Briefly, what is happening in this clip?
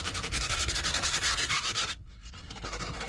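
Sandpaper rubbed by hand over the white-coated surface of a plastic jug, in stretches of scratchy strokes broken by short pauses.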